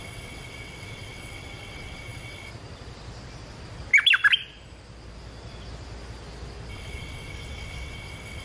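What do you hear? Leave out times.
Bulbul (merbah) decoy calls: four bursts of short, quick chirping notes separated by long pauses. The first two bursts are runs of several notes and the last two are brief.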